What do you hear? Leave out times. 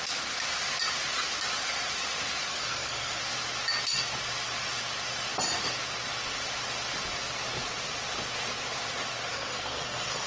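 Beef and red curry paste sizzling in hot oil in a wok, stirred with a slotted spatula that scrapes and knocks against the pan. The sizzle slowly grows quieter.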